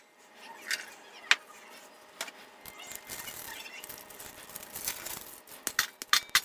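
Peppermint candy canes being snapped into pieces by hand and dropped into an enamel pot: a series of sharp, separate clicks and clinks of hard candy against the pot.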